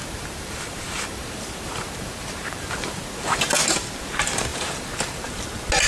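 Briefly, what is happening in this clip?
Hand digging into leaf-covered forest soil with a shovel.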